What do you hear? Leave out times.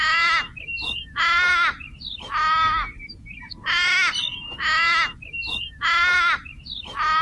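A bird giving short, harsh calls, about fifteen in all in three series of roughly five, over faint low background noise.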